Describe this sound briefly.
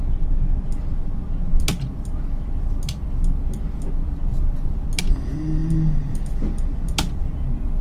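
Computer keyboard and mouse clicks: scattered sharp taps at irregular intervals, over a low steady hum.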